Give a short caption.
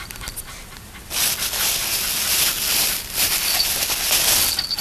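Shiba Inu dog panting with its tongue out.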